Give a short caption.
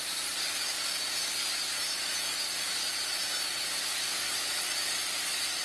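Stand-up concrete grinder running steadily, its grinding head abrading the old acid stain off a concrete slab, with a steady high whine over the grinding noise.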